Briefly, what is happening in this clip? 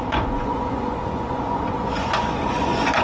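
Hand-cranked plastic countertop spiralizer cutting zucchini into noodles: irregular clicks and knocks from the turning crank and blade.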